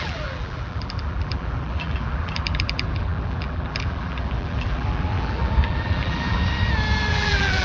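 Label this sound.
RC boat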